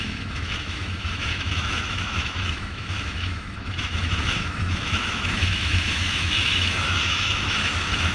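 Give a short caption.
Motorcycle engine running steadily at cruising speed, heard under heavy wind rushing over the microphone.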